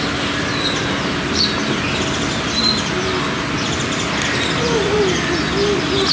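Outdoor ambience with small birds giving short, high chirps every second or two, over a steady faint hum.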